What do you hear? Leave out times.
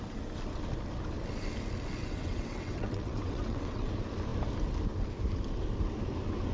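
Steady road noise of a car driving along a highway.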